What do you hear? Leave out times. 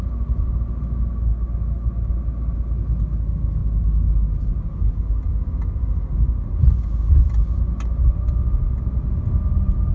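Inside the cabin of a Renault Clio 4 with the 1.5 dCi 90 diesel and EDC gearbox under way: a steady low rumble of engine and tyre noise on the road.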